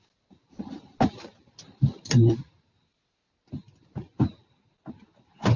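Intermittent knocks and clicks of objects being handled and set down close to a laptop microphone, about eight short separate sounds, the loudest near the start and at the end, over a faint steady high whine.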